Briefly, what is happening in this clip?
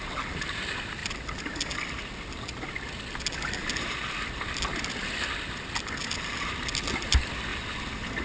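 Kayak being paddled: faint splashes and drips from paddle strokes and water washing along the hull.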